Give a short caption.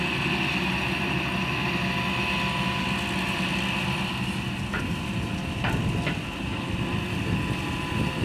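Hitachi crawler excavator's diesel engine running under load with a steady high whine as it lifts and swings a full bucket of soil.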